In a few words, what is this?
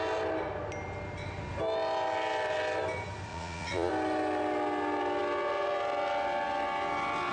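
train horn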